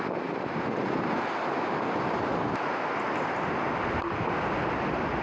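Steady outdoor wind noise, an even rushing hiss buffeting the microphone, with a sharp tick about three and a half seconds in.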